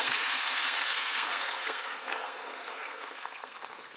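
Chicken pieces, onion and peppers sizzling in hot oil in a pan, stirred with a wooden spoon. The sizzle dies down steadily as chicken stock is poured in.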